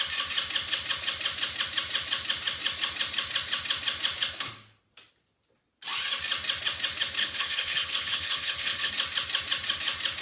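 Electric starter of an Elstar 150cc quad bike cranking the engine in two long goes, each with an even pulsing rhythm, with a short pause between them. The engine never catches: it turns over without firing, even with a freshly cleaned spark plug, and the owner suspects a lack of spark or a bad plug.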